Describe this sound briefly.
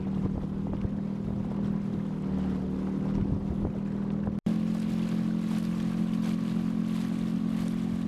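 Boat outboard motor running steadily under way, with water rushing past the hull and wake.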